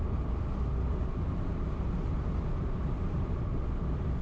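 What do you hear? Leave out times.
Car driving at a steady cruising speed, heard from inside the cabin: an unbroken low drone of engine and tyre noise on the road.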